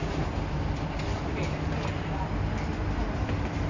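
Steady low hum inside a Kawasaki-Sifang C151B MRT car standing at a platform, with passengers chattering in the background.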